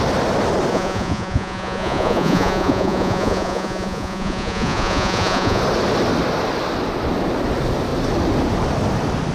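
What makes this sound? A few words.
surf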